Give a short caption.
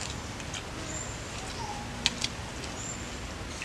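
Forest birds calling.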